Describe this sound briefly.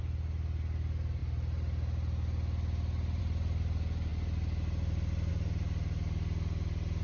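Porsche 992 911's flat-six engine idling steadily, a deep, even hum with no revs.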